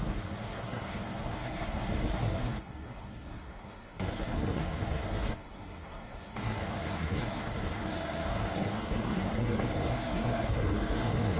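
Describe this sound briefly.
Case IH Magnum 310 tractor running under load as it pulls a JF Stoll trailed forage harvester chopping grass.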